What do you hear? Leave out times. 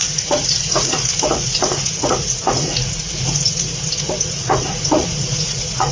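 Chopped garlic sizzling in hot oil in a pan, with a steady high hiss.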